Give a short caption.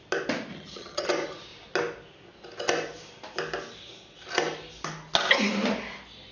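Scattered light clicks and taps with soft rustling: a pair of tailoring scissors and blouse fabric being handled on a sewing-machine table.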